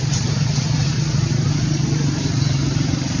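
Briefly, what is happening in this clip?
Steady low engine-like hum that holds the same pitch throughout.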